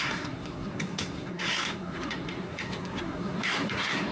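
Metal-on-metal scraping and rubbing as the spring guide of an LCT VZK-MSU airsoft AEG is pushed forward and slid out of the receiver, in a few short strokes.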